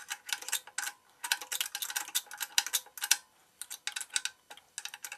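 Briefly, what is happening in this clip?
A wrench clicking on the hydraulic hose fittings of a pump as they are tightened.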